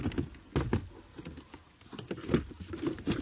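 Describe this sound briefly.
Items being handled in a car glovebox: a plastic wet-wipes packet, papers and a USB cable pushed in and shifted about, giving irregular rustling, clicks and taps.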